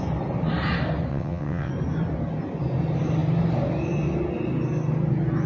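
Steady low rumble of city traffic, with a short hiss about half a second in and a few faint, thin high chirps.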